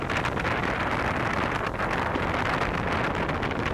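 Steady loud rushing noise of surf washing on the sand, mixed with wind on the microphone.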